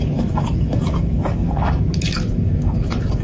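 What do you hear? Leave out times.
A person chewing and biting into battered fried chicken and pancit canton instant noodles, with frequent short, sharp crunches.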